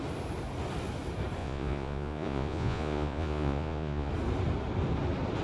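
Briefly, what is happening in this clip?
R142 subway train running at speed through a tunnel, heard from inside the car: a steady loud rumble of wheels on rail.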